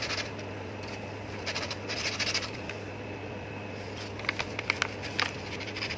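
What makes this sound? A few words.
cloth rubbing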